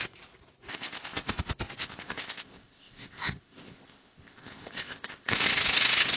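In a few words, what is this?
sanding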